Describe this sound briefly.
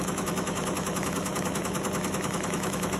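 Tajima commercial embroidery machine stitching at speed: a steady, fast mechanical clatter of the needle bar with a constant running hum.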